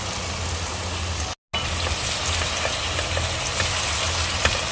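Chilli paste sauce with soy sauce sizzling and bubbling in a granite-coated pan, with scattered crackles. After a brief gap about one and a half seconds in, a spatula stirs through the frying sauce.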